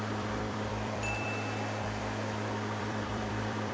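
Victa Twin 18V Powercut battery lawn mower with a 36-volt brushless motor, running steadily off the grass with its single bar blade spinning freely: a steady hum over a dense whirr. A short, thin high tone sounds a little over a second in.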